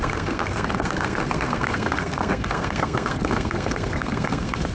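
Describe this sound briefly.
Audience applauding, many hands clapping at once.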